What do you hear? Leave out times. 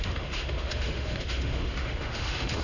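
Mountain bike rolling fast down a dirt forest trail: wind buffeting the microphone as a steady low rumble, with frequent clicks and rattles from the bike jolting over roots and stones.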